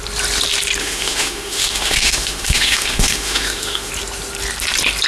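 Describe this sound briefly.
Wet plastic bags crinkling and rustling around a large raw sturgeon, with dripping water.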